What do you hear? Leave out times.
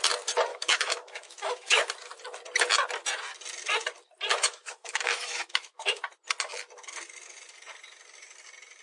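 A squeaky, rattling bicycle.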